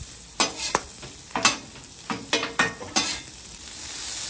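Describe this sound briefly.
Metal spatula scraping and clacking on a flat-top griddle, about eight strokes, while sliced peppers, garlic and ginger sizzle in oil.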